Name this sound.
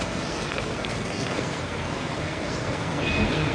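outdoor ambience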